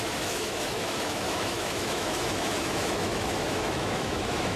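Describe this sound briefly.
JR East E653 series electric multiple unit passing, its wheels rolling over the rail joints and points.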